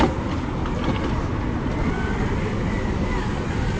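Steady low rush of a shallow, rocky river, with a Traxxas TRX-4 RC crawler driving over the stones: one sharp knock of the truck on rock about a quarter second in, and a faint whine from its electric motor in the middle.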